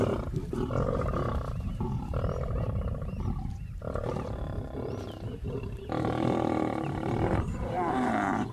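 Lions snarling and growling over a carcass: a run of harsh calls, each about half a second to a second long, with short breaks between. This is feeding aggression as a lioness is driven off the kill.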